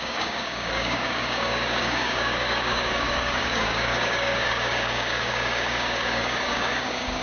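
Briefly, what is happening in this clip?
Komatsu D51PX bulldozer's diesel engine running steadily, its pitch stepping up and down several times, with a few sharp metallic knocks.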